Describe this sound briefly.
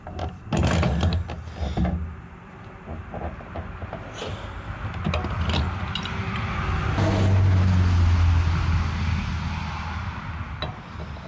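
A wrench turning threaded steel gas pipe fittings at a gas meter outlet: irregular clicks, metallic scrapes and clanks as a fitting is worked loose.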